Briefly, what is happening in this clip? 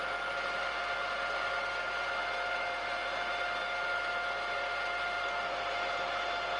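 Milling machine running steadily with a whine while a 2.5 mm end mill cuts a 1.5 mm-deep slot in a small metal bracket.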